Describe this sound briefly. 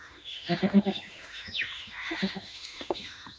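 Many birds chirping and calling throughout in quick, overlapping bursts.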